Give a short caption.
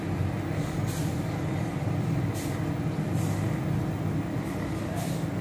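Halogen convection oven running while roasting, its fan giving a steady low hum.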